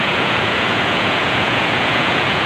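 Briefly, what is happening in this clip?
Mountain river rushing over rocks in white-water rapids: a steady, unbroken rush of water.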